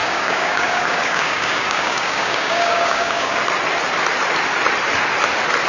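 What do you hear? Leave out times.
A large audience giving sustained applause, a standing ovation of many people clapping, slowly tapering off, with a few short whoops or calls over it.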